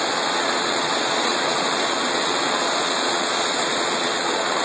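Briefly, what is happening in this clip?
Heavy thunderstorm rain beating on the atrium roof, a steady, deafening noise.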